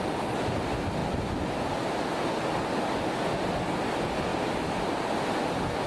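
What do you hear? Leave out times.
Tall waterfall plunging down a rock face, a steady, deep rush of falling water that does not change.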